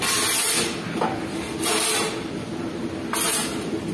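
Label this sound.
brush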